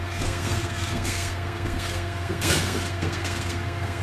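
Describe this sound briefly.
Steady low electrical hum with a faint higher whine: the background of the recording.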